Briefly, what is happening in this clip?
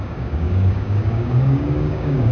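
City street traffic: a siren wails faintly in the distance.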